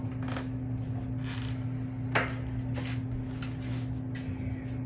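Soft handling sounds of a pastry brush working over the floured top of a proofed sourdough loaf on parchment paper: scattered light ticks and taps, one sharper about two and a half seconds in, over a steady low hum.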